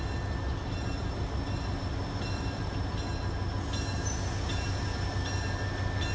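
Santa Fe No. 92, an EMD FP45 diesel locomotive, rumbling steadily as it pulls a passenger train slowly forward. From about two and a half seconds in, a high ringing repeats at short regular intervals.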